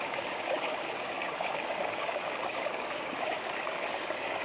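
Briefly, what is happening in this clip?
Small woodland stream falling in thin cascades over rocks, with a steady splashing and trickling rush that never lets up.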